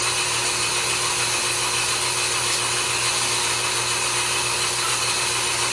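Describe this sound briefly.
A steady hum throughout.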